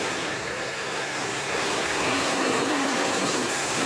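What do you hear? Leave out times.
Polaris side-by-side's engine revving hard as it is driven around, its pitch climbing and dropping again and again.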